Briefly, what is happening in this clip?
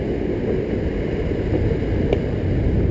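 Wind buffeting the microphone over a steady low rumble from moving fast along a dirt forest trail.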